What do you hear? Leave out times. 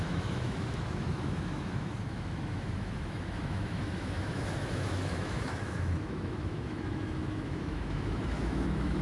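Busy street traffic.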